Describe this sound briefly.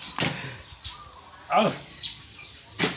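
Two sharp knocks from a meat cleaver striking a wooden chopping block and table while beef and bone are being cut.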